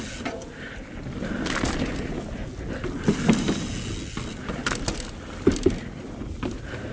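Mountain bike rolling over a wooden plank boardwalk, its tyres clattering irregularly across the slats, with a rushing noise of riding and loose brake cables rattling on the bike.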